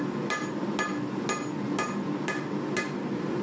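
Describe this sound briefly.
Hand hammer striking a red-hot 1095 steel knife blade on an anvil while forging.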